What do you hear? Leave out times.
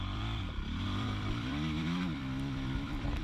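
Honda CRF450 motocross bike's single-cylinder four-stroke engine, revving up and falling back over and over as it is ridden hard around a dirt track.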